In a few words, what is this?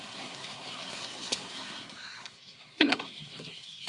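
pouring water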